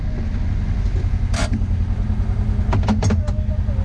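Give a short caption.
Kawasaki Teryx4 side-by-side's V-twin engine running under load, heard from inside the cab.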